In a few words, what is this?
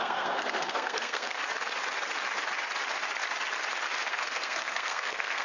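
audience applause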